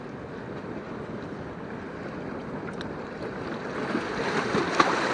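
Sea surf washing against shoreline rocks, with wind buffeting the microphone, growing louder over the last couple of seconds. A sharp tap sounds about four and a half seconds in.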